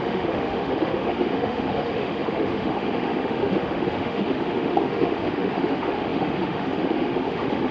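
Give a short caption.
Shallow stream running over stones, a steady babble of water.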